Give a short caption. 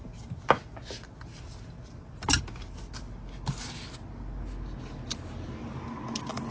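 Scattered light metallic clicks and taps of a screwdriver working against the door hardware of a Jeep Wrangler while prying out the tensioned door check strap arm.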